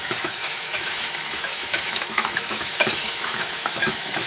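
Raw beef pieces and marrow bones sizzling in hot oil in a metal pot, stirred with a wooden spoon that knocks and scrapes against the pot in short, irregular clicks.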